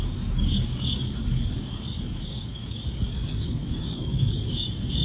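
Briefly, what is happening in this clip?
Crickets and other insects calling faintly: a steady high drone.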